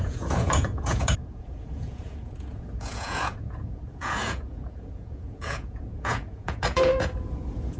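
Metal spoon pressing boiled potatoes through a wire-mesh sieve and scraping the purée off its underside into a stainless steel pot: faint rasping scrapes of metal on mesh. A quick run of strokes comes first, then a few scattered scrapes with pauses between.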